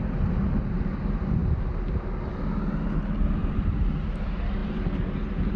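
Heavy truck traffic close by: a steady engine rumble mixed with road and wind noise.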